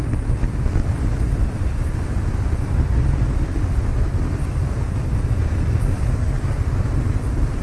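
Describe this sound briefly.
Cessna 152's four-cylinder Lycoming engine and propeller droning steadily, with wind noise on the microphone.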